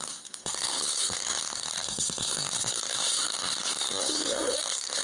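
MIG (wire-feed) welder arc running steadily, a crackling hiss studded with irregular sharp pops as the weld bead is laid. The arc drops out briefly about half a second in and strikes again.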